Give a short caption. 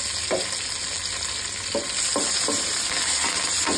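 Shredded cabbage and green peas sizzling in oil in a nonstick kadai while being stirred, with scattered short clicks and scrapes of the spatula against the pan.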